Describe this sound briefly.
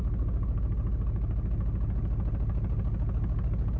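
GMC C50 tow truck's 400 cubic inch small-block V8 idling steadily after sitting for years.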